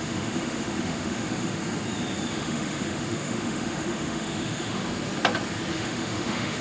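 Steady low background hum with no speech, broken by a short sharp click about five and a half seconds in and another near the end as the leak-down tester's adapter hose and gauge fittings are handled.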